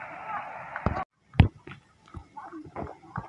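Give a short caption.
A road vehicle passes close by.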